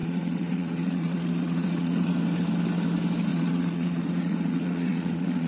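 Electric mixer motor running steadily inside a covered drum, a loud, even hum, while olive oil is fed in slowly to emulsify with the eggs into mayonnaise.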